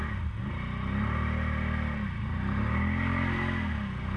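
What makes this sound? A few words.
ATV engine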